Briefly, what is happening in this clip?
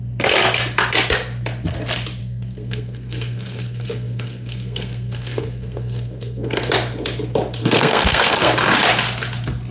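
Thin plastic water bottle being squeezed and crumpled in the hand: irregular crackling crinkles in scattered bursts.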